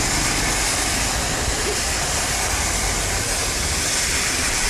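Steam locomotive venting steam with a steady hiss that starts suddenly, as the train gets ready to pull out of the station.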